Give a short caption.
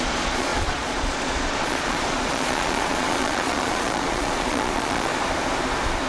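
A moving train carriage: a steady rush of wind and wheel noise with a low steady hum.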